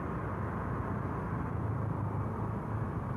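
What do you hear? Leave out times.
Yamaha motor scooter being ridden, heard from the rider's seat.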